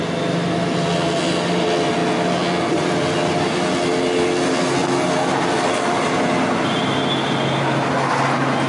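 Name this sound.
vehicle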